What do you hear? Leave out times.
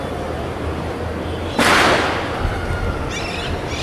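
Birds chirping and calling in a run of short, high notes over a low, steady hum of distant city traffic.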